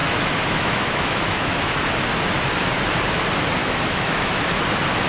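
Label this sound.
running water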